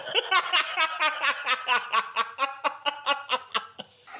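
A person laughing in a long run of quick chuckles, about five a second, stopping about four seconds in.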